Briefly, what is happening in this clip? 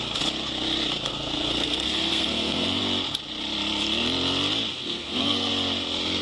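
Husqvarna 501 Enduro's single-cylinder four-stroke engine being ridden on a dirt trail, revving up and down again and again with the throttle.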